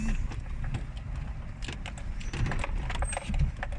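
Car cabin noise while driving slowly over a potholed, broken asphalt road: a low rumble with repeated knocks and rattles as the car jolts through the holes.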